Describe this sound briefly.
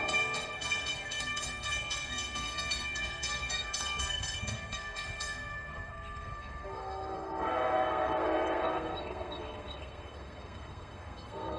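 Train horn sounding a series of blasts, some long and one short, over the low rumble of a passing train.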